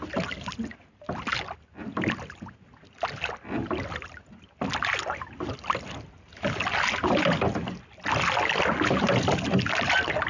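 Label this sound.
water lapping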